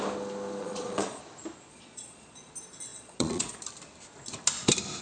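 A steady hum that cuts off about a second in, followed by a few scattered knocks and clinks of kitchen utensils and cookware, the loudest near the end.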